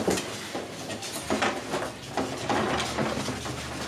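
Poodle puppies scuffling and bumping about on the playpen mat and foam steps: scattered knocks and scrabbles, about four or five in a few seconds.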